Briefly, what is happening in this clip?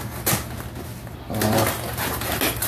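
Cardboard shipping box being handled while its packing tape is cut with a box cutter: a series of sharp knocks and scrapes.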